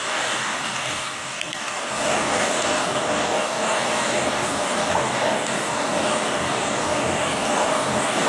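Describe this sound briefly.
A sailing yacht under motor on a calm sea: water rushing along the hull with wind on the microphone over a steady engine hum.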